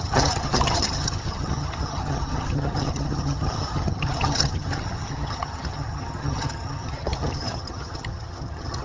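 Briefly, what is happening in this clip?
Mountain bike riding fast down a dirt trail: tyres running over the ground and the bike rattling and clicking over bumps, with wind buffeting the microphone.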